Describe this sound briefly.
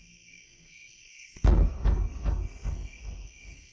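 Crickets chirping steadily.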